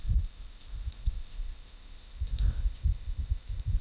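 Computer mouse clicking several times, the clicks a second or so apart, over low thumps and rumble.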